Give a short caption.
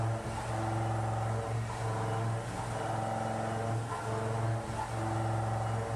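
A 2-inch, five-flute high-feed shell mill roughing 4140 pre-hard steel at 1330 RPM.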